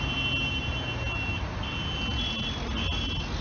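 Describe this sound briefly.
Heavy, congested city road traffic: a steady low rumble of many engines, with vehicle horns honking again and again over it. The honks are high-pitched.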